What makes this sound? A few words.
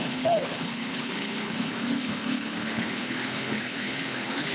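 truck engine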